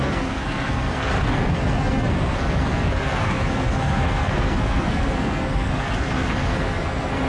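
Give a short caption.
Wind buffeting the microphone over choppy sea water, with a faint steady hum beneath it.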